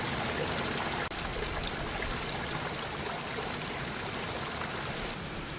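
Steady rush of a mountain river running over rocks, with a brief dropout about a second in.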